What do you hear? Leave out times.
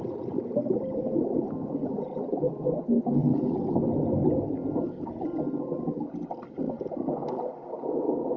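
Muffled underwater gurgling and bubbling, a dense churning sound with little treble, with faint steady tones held beneath it.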